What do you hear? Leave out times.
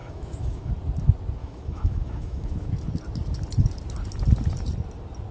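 Two dogs play-wrestling, their paws scuffling and thudding irregularly on dry dirt.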